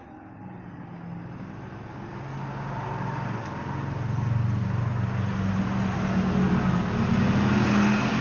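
A motor vehicle approaching and passing: its engine hum grows steadily louder, loudest about seven seconds in, then eases off slightly.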